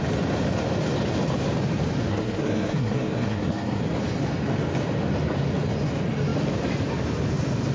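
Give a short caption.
Freight train cars rolling past with a steady low rumble.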